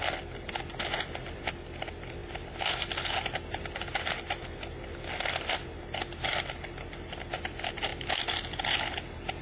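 Layers of a plastic Rubik's Revenge (4x4x4) puzzle cube being turned by hand through an algorithm: a run of irregular plastic clicks and clacks, with louder ones about two and a half, five and a half and eight seconds in.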